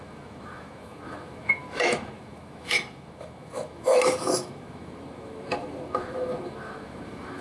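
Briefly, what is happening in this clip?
A plastic serving spoon scraping through curry gravy in a nonstick pot and knocking against the pot and plate while egg curry is ladled out: a few sharp clicks scattered through, with a couple of short scrapes.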